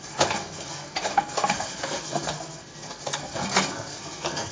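Metal rotisserie spit and lift tool clinking and scraping against the inside of an air fryer oven as the spit end is worked into its drive socket, a run of light irregular knocks.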